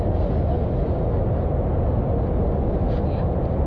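Steady low rumble of wind buffeting the microphone, loud and unbroken.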